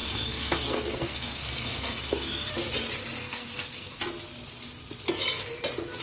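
Small fish pieces sizzling in hot oil in a kadhai, with a metal spatula scraping and clinking against the pan as the fried pieces are lifted out onto a steel plate.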